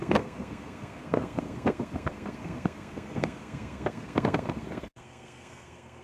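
Wind buffeting the microphone on the deck of a ship underway at sea, in irregular gusts. Near the end it cuts to a steady mechanical hum with a faint high whine.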